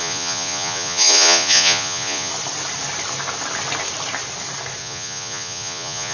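A metal utensil clanks loudly against the metal kadai about a second in, with two lighter knocks just after, over the soft bubbling of curry simmering in the pan.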